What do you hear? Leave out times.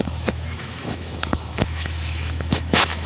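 Footsteps of someone walking: a run of irregular steps and scuffs.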